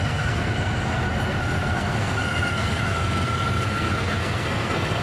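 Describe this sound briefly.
Amtrak passenger train passing at speed behind two GE P42DC diesel locomotives.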